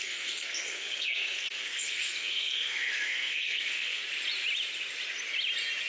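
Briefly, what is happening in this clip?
A dense chorus of many birds chirping without pause, short overlapping high calls throughout.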